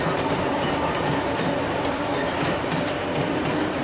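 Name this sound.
subway train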